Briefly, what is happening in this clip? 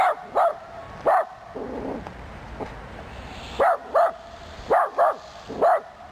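Miniature long-haired dachshund barking repeatedly: about twenty short, sharp barks in uneven bursts.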